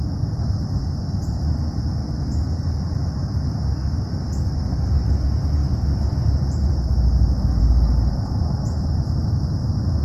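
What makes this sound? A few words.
foundry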